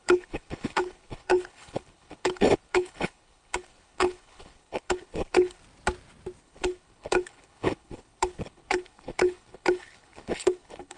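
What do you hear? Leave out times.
Hatchet striking the top of an upright wooden pole again and again, pounding it into a log.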